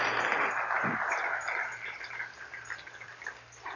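Congregation clapping, the applause fading out over the first three seconds.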